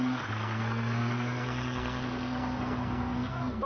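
Small car's engine revving high and held there while its front tyre spins on loose gravel, with the hiss of spraying grit; the sound cuts off sharply near the end.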